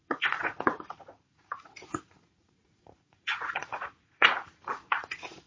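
Pages of a picture book being opened and turned by hand, the paper rustling and flapping in several short bursts with brief pauses between.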